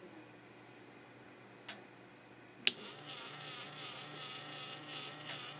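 A sharp click about two and a half seconds in, then the laminator's small drive motor and plastic gear train start running with a steady buzzing whine, turning through the newly 3D-printed replacement gear that stands in for a worn-down one. A fainter click comes a second earlier.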